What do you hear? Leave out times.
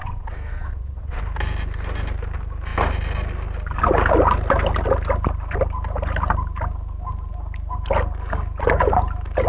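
Wooden poles and dry reed thatch rustling, scraping and knocking as they are handled, with water sloshing at times, over a steady low hum.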